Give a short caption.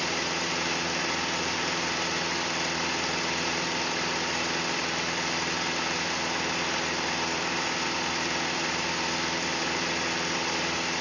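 Film projector running: a steady mechanical whir and hum that does not change.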